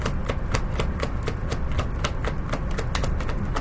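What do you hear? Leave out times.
Tarot deck being shuffled by hand.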